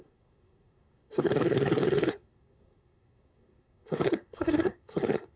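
Airsoft rifle firing on full auto: one burst of about a second, then three short bursts in quick succession a couple of seconds later. Each burst is a fast run of shots.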